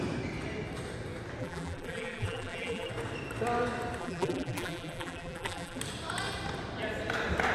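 Table tennis rally: a plastic ball clicking repeatedly off the rackets and the table, with the hall's echo behind it.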